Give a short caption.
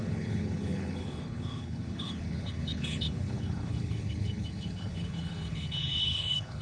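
A line of motorcycles riding past one after another, their engines rising and falling in pitch as each goes by.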